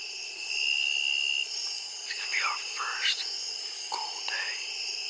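Evening insect chorus of crickets: a steady high-pitched drone in several pitches, with one insect louder for about a second near the start. Soft whispering comes over it a couple of times.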